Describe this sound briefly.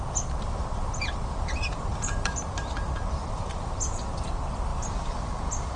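Small birds chirping with many short high calls scattered throughout, over a steady low background rumble.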